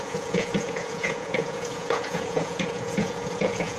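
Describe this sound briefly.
Onion, garlic and tomatoes sizzling in oil in a stainless steel pot while a wooden spoon stirs them, scraping and knocking sharply against the pan. The sizzle swells in three stretches and dies back between them, over a faint steady hum.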